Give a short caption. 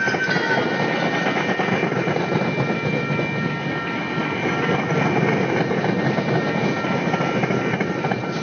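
Grade-crossing bell ringing steadily while an MBTA commuter rail train sounds its horn.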